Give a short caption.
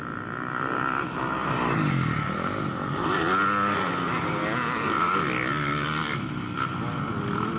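Several motocross dirt bike engines revving up and down as they ride the track, their pitches overlapping and rising and falling, with a steady high whine underneath.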